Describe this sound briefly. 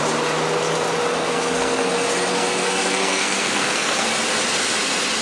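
Intercity train of passenger coaches behind an EP09 electric locomotive rolling past at speed, with a steady rush and rumble of wheels on rail.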